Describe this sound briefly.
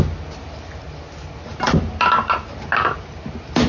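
Wet potter's clay being kneaded by hand on a stone slab, with lumps slapped down onto the heap.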